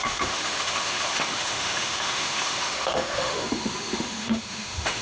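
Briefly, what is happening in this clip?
Pieces of duck sizzling in oily spice paste in a pot, with no water added yet, while a wooden spatula stirs and knocks against the pot.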